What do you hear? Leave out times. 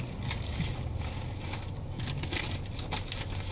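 Steady low hum of a car cabin.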